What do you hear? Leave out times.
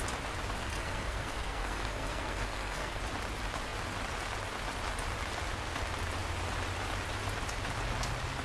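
Steady rain.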